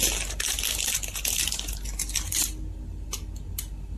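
Small clear plastic bag of resistors crinkling as it is handled, for about the first two and a half seconds, then a couple of light ticks.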